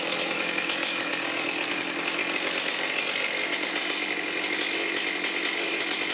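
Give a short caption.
Stihl 039 chainsaw's 64cc two-stroke engine running steadily at an even speed, not cutting.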